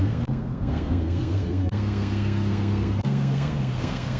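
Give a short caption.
Jet ski engines running at high revs, their pitch rising and falling as the throttle opens and closes, over the rush of surf, spray and wind.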